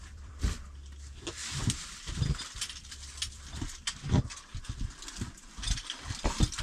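Irregular crunching and clattering of footsteps on loose, crumbling stone, with small rocks shifting and knocking underfoot.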